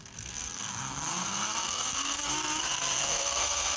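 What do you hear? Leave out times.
Zip line trolley's pulley wheels running down a steel cable.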